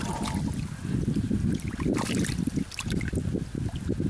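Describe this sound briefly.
Shallow muddy water sloshing and splashing as a person wades and gropes through it by hand for fish.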